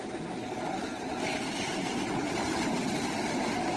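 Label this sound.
beach ambience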